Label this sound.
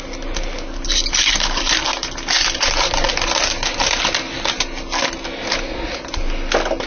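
pack wrapper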